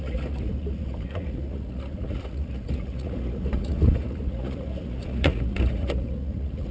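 Steady low rumble of a small fishing boat on the water, with a dull thump about four seconds in and a few sharp clicks over the next few seconds while a fishing rod and reel are handled.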